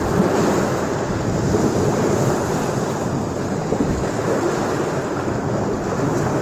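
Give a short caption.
Lake Michigan waves breaking on a sandy shore and splashing against old steel pilings.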